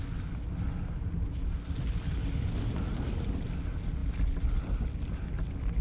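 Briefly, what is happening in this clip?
Wind buffeting an action-camera microphone over the rumble of mountain-bike tyres rolling on a wet, muddy dirt trail. The noise is loud and steady, strongest in the low end.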